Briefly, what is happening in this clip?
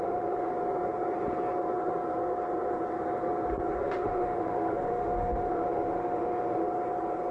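Steady mechanical hum with a constant mid-pitched tone, like a running fan.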